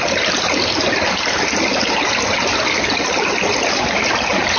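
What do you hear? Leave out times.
Shallow stream water flowing and splashing over rocks, steady and even throughout.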